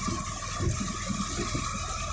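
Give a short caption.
Auto-rickshaw riding along a flooded road.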